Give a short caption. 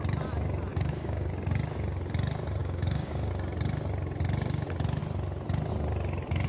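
Small boat's motor running steadily underway with a constant low drone.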